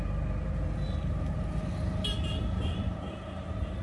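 Ride inside an auto-rickshaw: its engine's steady low drone and road noise, with brief high horn beeps about halfway through.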